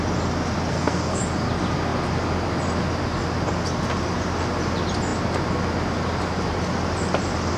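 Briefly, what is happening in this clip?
A steady low background rumble.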